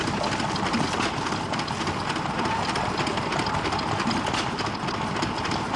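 Two sharp knocks a few seconds apart, from horses' hooves as the animals shift their feet, over a steady background hiss.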